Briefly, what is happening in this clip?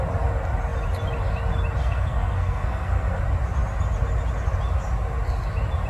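Steady low rumble of wind buffeting the microphone, with faint bird chirps in short runs of several notes.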